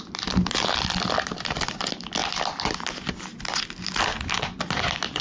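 Foil wrapper of a Pokémon TCG booster pack crinkling and crackling as it is handled and torn open, with irregular bursts of sharp crackle.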